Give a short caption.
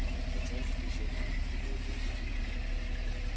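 Diesel engine of a Unimog off-road bus running, a steady low rumble heard from inside the passenger cabin.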